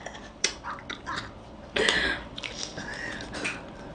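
Someone biting and eating a frozen chocolate-coated ice-cream bar close to the microphone: wet mouth smacks and a few short, sharp clicks, the sharpest about half a second in.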